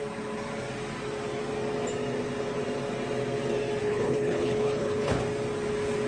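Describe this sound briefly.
iRobot Roomba i7 robot vacuum running: a steady motor hum with a high tone, and a few light clicks as it works along the edges.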